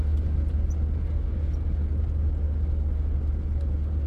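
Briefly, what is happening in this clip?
Motor vehicle on the move: a steady, loud low engine and road rumble, with faint engine tones that drift slowly up and down in pitch.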